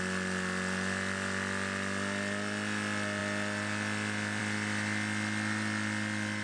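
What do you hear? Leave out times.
Portable fire pump engine running hard under load, a steady note with strong harmonics.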